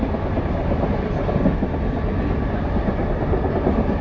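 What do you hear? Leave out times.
Passenger train running along the rails, heard from inside the carriage: a steady rumble of wheels and running gear.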